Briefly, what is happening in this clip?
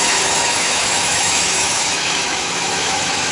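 Sawmill band saw blade cutting lengthwise through teak logs: a steady, bright rushing noise of the blade in the wood, stepping abruptly up and down in level a few times.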